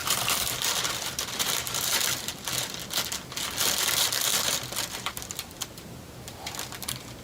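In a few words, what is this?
rustling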